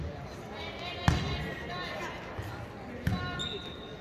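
Volleyball being struck during a rally: two sharp hits, the louder about a second in and another two seconds later, with players' and spectators' voices in a large gym.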